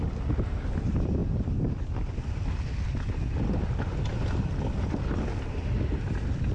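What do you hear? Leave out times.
Mountain bike descending a dry dirt downhill trail: heavy wind buffeting on the camera microphone over the steady roll of knobby tyres on dirt, with a constant patter of small rattles and clicks from the bike and loose ground.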